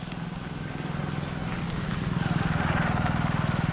San Sebastian De Buenavista-San Zenon, San Zenón, Magdalena, Colombia - rodando en bicicleta
Rodando en bicicleta por las calles en tierra de El Horno